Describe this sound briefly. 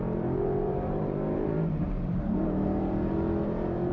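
2012 Ford Mustang GT's 5.0 V8 with an aftermarket exhaust, heard from inside the cabin while driving.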